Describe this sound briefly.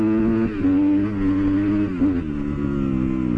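Dirt bike engine under hard acceleration, its pitch climbing with short dips as it goes up through the gears.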